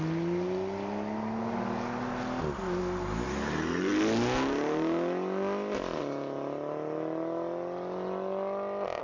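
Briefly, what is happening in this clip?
Supercars accelerating hard one after another: the engine note climbs steeply and drops back at each upshift, again and again.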